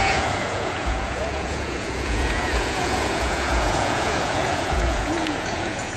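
Wind gusting on the microphone in repeated low rumbles over a steady hiss of surf on the shore, with faint voices in the background.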